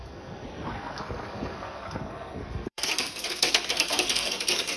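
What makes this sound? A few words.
wind and rain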